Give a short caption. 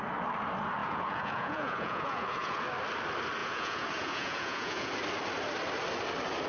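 Aermacchi MB-339 jet trainers, each with a single Rolls-Royce Viper turbojet, flying past in a display, giving a loud, continuous jet rush.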